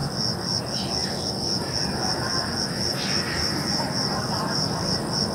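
Cricket chirping in a steady rhythm, about three high chirps a second, over a faint, even background hiss.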